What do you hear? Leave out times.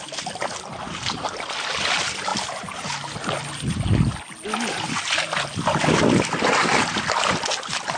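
Shallow running water splashing and sloshing irregularly as people wade through it and work a hand landing net in it.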